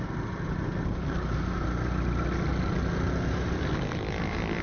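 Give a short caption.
Motorcycle engine running steadily at cruising speed, heard from the bike itself with road and wind noise.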